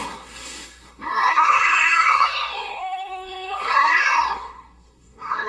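Cats in a territorial standoff, yowling: a short hiss at the start, then one long wavering yowl that rises and falls for about three seconds, and another beginning near the end.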